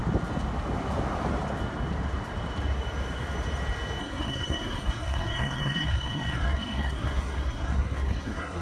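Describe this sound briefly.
Several BNSF diesel-electric freight locomotives passing below, a steady deep engine rumble with a thin high whine held above it.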